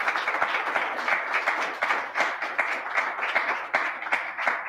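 Audience applauding: many hands clapping in a dense, even patter that dies away right at the end.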